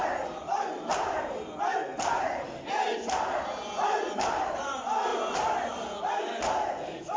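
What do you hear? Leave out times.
A crowd of men chanting a mourning refrain (noha) together while beating their chests in matam.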